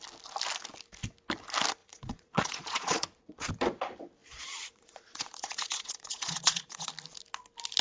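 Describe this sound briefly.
Plastic wrapping and foil card packs from an Upper Deck Series 2 hockey hobby box being torn and crinkled by hand, in irregular bursts of tearing and rustling.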